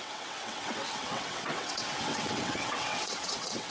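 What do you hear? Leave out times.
A car engine idling steadily, with scattered light knocks and scuffs as a loose tyre is shoved into place on concrete against the car's front wheel.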